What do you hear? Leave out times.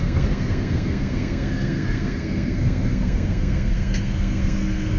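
Cabin noise of a Boeing 767-300ER rolling out on the runway after landing.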